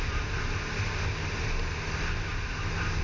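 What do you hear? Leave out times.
VW Polo Cup race car's 1.4-litre engine running hard on a track run, revving up and dropping back several times as it is driven through gears and corners.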